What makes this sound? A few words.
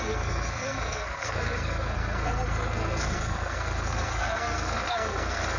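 tractor engine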